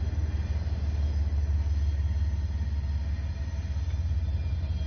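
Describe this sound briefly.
Freight train reversing slowly through a curve: the wheels squeal against the rails in several high steady tones over a steady low rumble.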